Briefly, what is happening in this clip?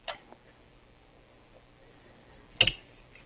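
About six faint, separate clicks and taps from fitting the CRT's anode cap: the cap's pins being pushed into place by hand and with a flathead screwdriver.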